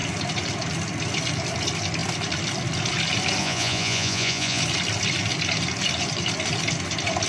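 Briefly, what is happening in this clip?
Chicken wings deep-frying in hot oil in a pot, a steady sizzle and bubbling that swells at times, over the steady hum of a kitchen range-hood extractor fan.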